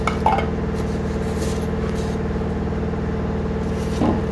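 Light handling noise of a rice cooker's plastic steaming tray being lifted from its box: a few sharp clicks about half a second in, then soft rustles of packaging. Under it runs a steady low hum.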